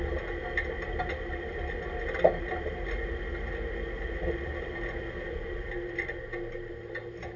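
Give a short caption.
An off-road truck's engine runs at low speed as the truck crawls over rock and sand, with occasional knocks from the chassis and tyres on the rough ground.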